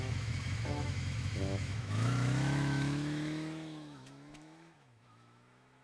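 Motorcycle engine idling, then revving up about two seconds in as the bike pulls away, its engine note slowly sinking and fading out over the next few seconds.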